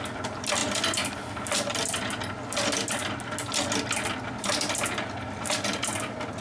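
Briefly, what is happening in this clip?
Handcrafted wooden steel-ball clock running: steel balls click and rattle continuously against one another and the wooden track as the chain lift carries them up and they roll along the rim of the wheel. A steady hum runs underneath.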